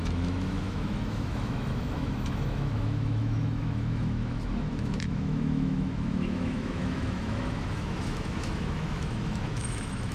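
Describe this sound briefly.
Road traffic: vehicle engines running and passing close by in a steady drone whose pitch shifts as vehicles speed up, with scattered light clicks and taps over it.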